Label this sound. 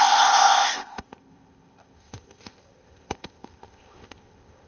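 toy truck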